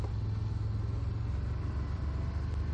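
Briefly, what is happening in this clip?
ATV engines running on a dirt trail, a steady low rumble with a faint wavering engine tone.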